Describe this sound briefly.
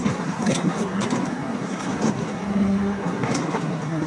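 Scattered clicks and knocks of hands working inside a desktop computer case while a power supply is swapped out, over a low steady hum.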